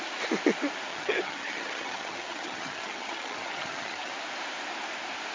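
Steady rush of a rocky river's rapids, water pouring over boulders. A person's voice sounds briefly twice in the first second and a half.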